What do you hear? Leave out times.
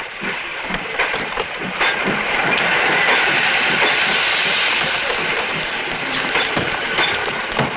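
Steam train getting under way.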